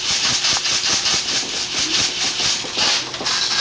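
Airsoft BBs rattling as they are poured and shaken into a clear plastic container, in quick rhythmic bursts of about six a second, with a louder rattle about three seconds in.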